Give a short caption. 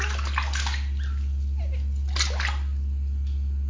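Water splashing and sloshing in a stainless steel basin as hands wash and rinse a baby monkey, in many short splashes, over a steady low hum.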